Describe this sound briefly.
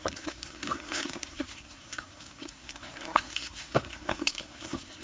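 Irregular wet splashing, slapping and squelching in shallow muddy water as catfish are grabbed by hand and thrash in the mud.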